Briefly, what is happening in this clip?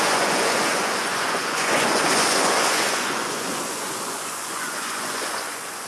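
Ocean surf.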